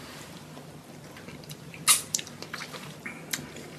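Wet mouth sounds of a person chewing a bite of ripe, juicy marula fruit: faint, with a sharp smack about halfway through and a few smaller clicks after.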